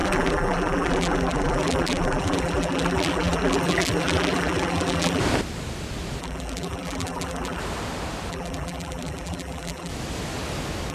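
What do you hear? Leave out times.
Steady rushing of a waterfall falling down a coastal cliff onto a beach, mixed with ocean surf.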